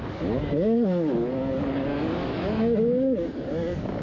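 85cc two-stroke motocross bike engine revving hard under the rider, its pitch climbing steeply about a second in, dropping back, holding, then rising and dipping again near the end with throttle and gear changes. Wind rumble on the helmet-mounted camera sits underneath.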